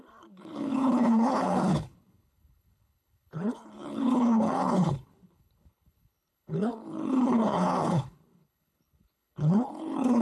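Male lion roaring: four long roars about three seconds apart, each rising in pitch at the start and falling away at the end.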